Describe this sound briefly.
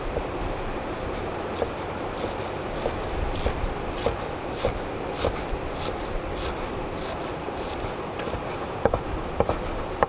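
Chef's knife chopping leafy greens on a wooden cutting board.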